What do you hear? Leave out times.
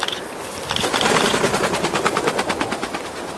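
Capercaillie hen's wings beating in flight.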